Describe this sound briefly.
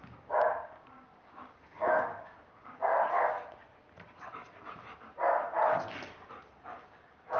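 American Akita puppy and adult Akita play-fighting.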